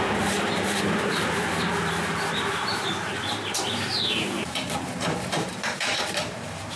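Light clicks and rubbing from a loose socket and gloved hands working at a golf cart engine's carburetor. A cluster of sharper clicks comes a little past the middle, and a short, faint, high falling chirp about three and a half seconds in.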